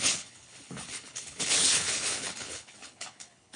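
Wrapping paper being torn off a gift box in several rips with crinkling between them. The longest and loudest rip comes about one and a half seconds in, and the rustling is quieter after that.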